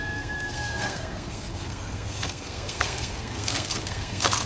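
A rooster crowing, its call trailing off about a second in, then rope rustling and swishing as it is pulled through a PVC pole handle, a few short swishes with the loudest near the end.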